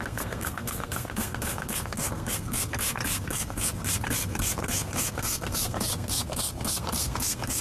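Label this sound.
spray bottle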